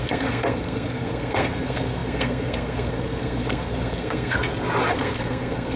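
A silicone spatula stirring thick chicken curry in a nonstick pan: soft scrapes and a few knocks against the pan, the loudest about one and a half seconds in. A steady low hum runs underneath.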